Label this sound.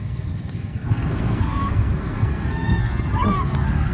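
monkey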